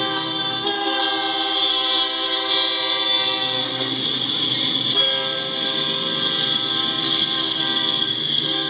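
Horn of an approaching BNSF freight locomotive sounding a grade-crossing warning in several long blasts with short breaks, the longest gap about three and a half seconds in.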